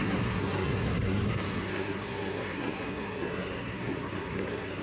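A steady low mechanical hum, like a motor or engine running, under a faint outdoor hiss, with a short low thump about a second in.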